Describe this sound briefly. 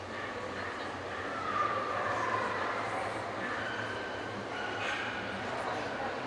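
Dogs barking and yipping over a steady babble of crowd voices.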